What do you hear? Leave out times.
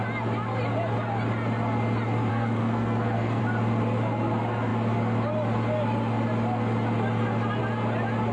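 Fire truck engine running at a steady speed to drive its water pump, a constant low hum, under the shouting and chatter of many people.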